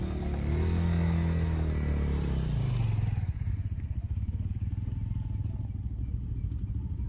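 Small motorcycle engine revving up under load as the bike is ridden up a plank ramp onto a wooden boat. The revs drop about three seconds in, and a lower, steady engine sound runs on.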